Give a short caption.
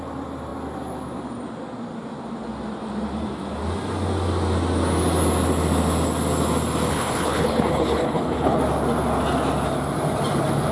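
Heavy diesel trucks passing on a highway.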